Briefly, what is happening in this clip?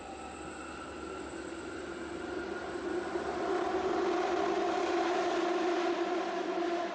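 London Underground 1996 Tube Stock train heard from inside the carriage, picking up speed.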